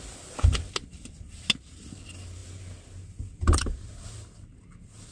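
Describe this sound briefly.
A few knocks and thumps from objects being handled.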